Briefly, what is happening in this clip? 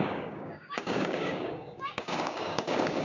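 A string of firecrackers crackling rapidly, with about four louder sharp bangs spread through it, over the voices of a crowd.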